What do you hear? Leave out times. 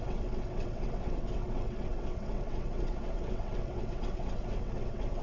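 Crawler bulldozer's diesel engine idling steadily, a low, even rumble that holds the same level throughout.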